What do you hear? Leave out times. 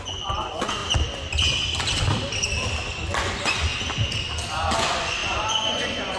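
Badminton rackets striking shuttlecocks in quick irregular clicks, mixed with sneakers squeaking on the wooden court floor and indistinct voices across the hall.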